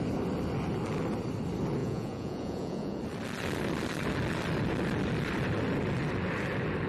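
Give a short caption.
F-15E Strike Eagle's twin jet engines: a high-pitched turbine whine with several steady tones while the jet taxis.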